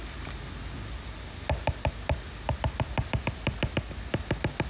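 Stylus tip tapping on an iPad's glass screen: a quick run of sharp clicks, about five a second, starting about one and a half seconds in, as short dashes of a line are drawn.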